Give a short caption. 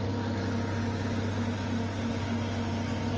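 Heavy diesel trucks' engines running steadily as they climb a wet grade: a continuous low drone with the hiss of tyres on the wet road.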